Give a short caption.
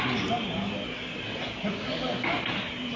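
Indistinct voices of people talking in the background.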